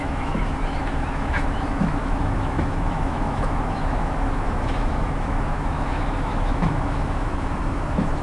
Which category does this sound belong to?
Soundscapes > Urban